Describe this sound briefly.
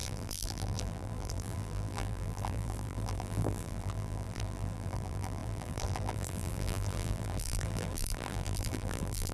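Hand ratchet with a 13 mm socket clicking in short, irregular runs as the shifter's hold-down bolts are backed out of the T5 transmission, with metal tools and bolts clinking now and then.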